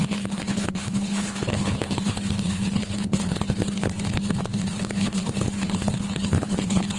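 Stick welding arc crackling and sizzling without a break as the electrode burns along the steel, over a steady low hum.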